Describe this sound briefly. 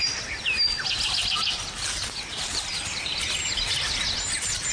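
Forest ambience of several birds chirping, with short fast trills and quick falling whistles over a soft background hiss, and a few faint clicks.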